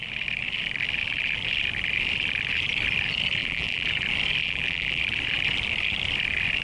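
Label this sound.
frogs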